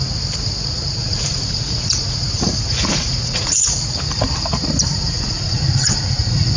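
A baby macaque eating a piece of fruit among dry leaves: a few short, sharp crackles and clicks, the loudest about three and a half seconds in, over a steady high-pitched drone and a low rumble.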